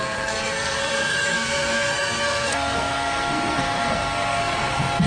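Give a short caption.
Makita electric heat gun running.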